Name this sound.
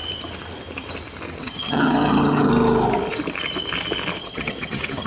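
elephant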